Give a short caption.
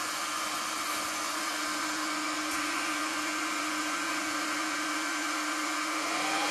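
Aruba S3500-48P PoE network switch powering up from off: after a click.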